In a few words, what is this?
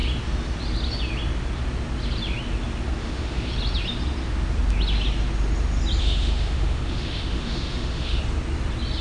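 jet airliner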